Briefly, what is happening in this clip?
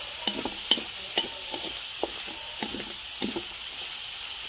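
Stir-fry of carrots, Baguio beans, ham and squid balls sizzling in oil in a wok.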